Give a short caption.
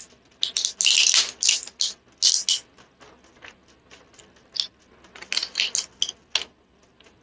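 Typing on a computer keyboard.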